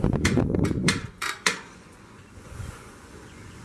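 Light metallic clicks and clinks of hand work on a pit bike's rear brake, about half a dozen in the first second and a half over a low rumble, then quieter, with one more click at the end.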